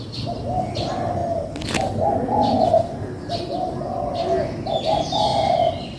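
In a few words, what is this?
dove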